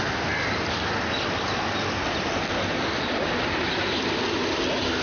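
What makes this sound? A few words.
vehicle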